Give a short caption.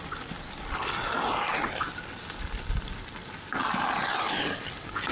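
Wooden spatula stirring rice through simmering broth in a large aluminium pot: irregular scraping, sloshing strokes over a steady hiss of bubbling liquid, with a couple of sharp knocks against the pot.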